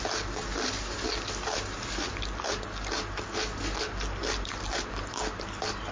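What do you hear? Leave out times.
Close-up mouth sounds of a man eating a spicy raw shrimp and seafood salad.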